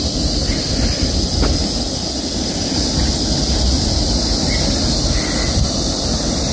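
Wind rumbling on the microphone, over a steady high-pitched insect hiss.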